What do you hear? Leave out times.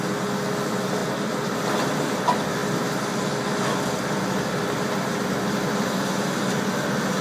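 Tracked excavator's diesel engine running steadily with a constant hum.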